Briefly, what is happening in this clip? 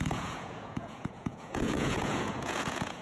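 Consumer fireworks going off in a rapid barrage of pops and crackling bursts.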